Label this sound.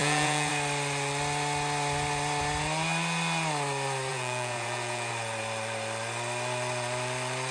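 chainsaw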